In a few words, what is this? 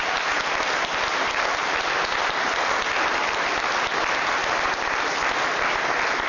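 applause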